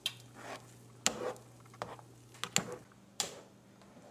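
A cooking utensil knocking and clinking against a pot during stirring, about five sharp strikes spread over a few seconds, over a faint steady low hum.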